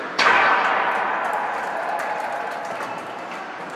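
Rink sounds from a youth ice hockey game: a sudden loud bang about half a second in, then a swell of crowd noise that dies away over the next few seconds, with many short clicks of sticks and skates on the ice.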